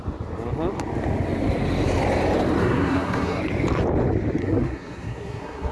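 A road vehicle passing by: its noise swells and fades over a couple of seconds, over a steady low rumble of wind on the microphone. There is a short sharp knock about four seconds in.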